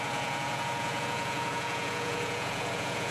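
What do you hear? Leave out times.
Diesel engine of a front-discharge concrete mixer truck running steadily.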